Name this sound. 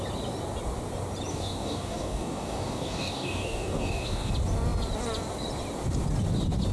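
bird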